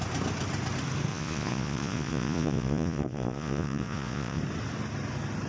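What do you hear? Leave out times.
Vehicle engine running steadily under road and wind noise while travelling in traffic, with other cars and motorcycles around.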